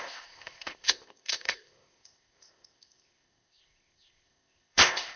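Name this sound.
rifle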